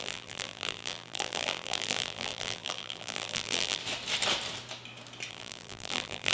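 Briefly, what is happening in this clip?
Knife sawing through the baked crust of a calzone: a run of irregular crunchy crackles and scrapes that come in clusters.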